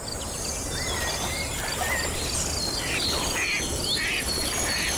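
Outdoor nature ambience: several birds chirping and singing, with a run of short buzzy notes about every half second in the second half, over a steady high insect trill.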